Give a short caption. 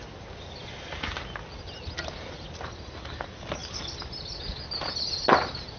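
Sharp wood-on-wood knocks as firewood logs are handled at a chopping block.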